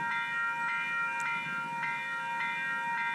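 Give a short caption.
Railway level-crossing bell ringing steadily with quick, even strokes as the crossing warning runs.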